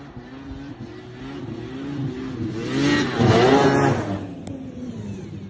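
Snowmobile engine approaching and passing close by. Its pitch wavers with the throttle, it is loudest as it goes past about three and a half seconds in, then it fades as it moves away.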